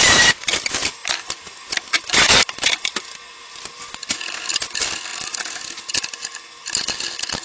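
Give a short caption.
Workshop handling noise: scattered clicks, knocks and scrapes as deer antlers, wooden boards and metal brackets are moved and fitted.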